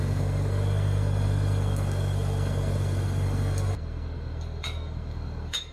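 Steady hum and hiss of a DC TIG arc held on a copper block, fed by a Lincoln SA-200 engine-driven welder under load. The hum cuts off suddenly about three and a half seconds in. Three light metal clinks follow as a purge plug is pushed into stainless sanitary tubing.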